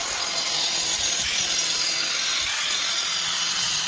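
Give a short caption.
Angle grinder cutting a groove into an old floor of rammed crushed stone.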